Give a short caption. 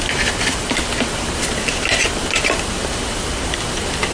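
Light, irregular plastic clicks and taps from handling a KAIWEETS HT118A multimeter's case and fitting its battery cover back over the AA batteries.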